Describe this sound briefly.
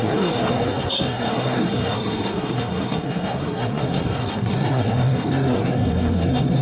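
Road traffic going by in waves.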